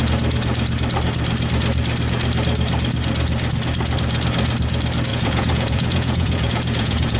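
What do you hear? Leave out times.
Milling machine running with its cutter skimming the deck face of a Kawasaki X2 650 jet ski cylinder: a steady motor hum and high whine with rapid, even ticking from the cut.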